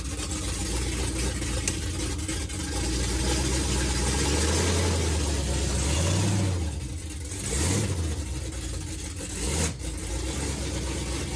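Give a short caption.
A 427 cubic-inch LSX V8 running loud.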